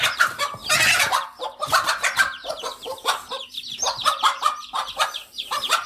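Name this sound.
chicken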